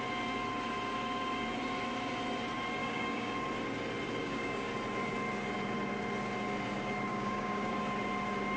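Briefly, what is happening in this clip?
International 3588 2+2 tractor's six-cylinder diesel engine running steadily under load while pulling a disc, heard from inside the cab as a constant drone with a steady high whine.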